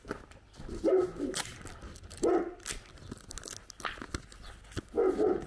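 A dog barking: three loud barks spread over a few seconds, the last one doubled. Footsteps crunch on a gravel lane between the barks.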